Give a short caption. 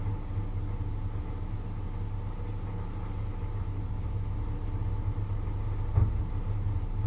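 Kitchenware being handled over a steady low hum.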